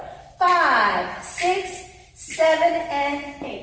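A woman's voice calling out in two phrases, the first sliding down in pitch.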